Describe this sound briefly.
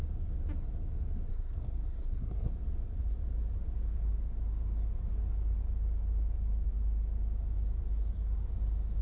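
Intercity coach driving on a rain-soaked highway, heard from inside the cab: a steady low rumble of engine and road with a constant hiss over it.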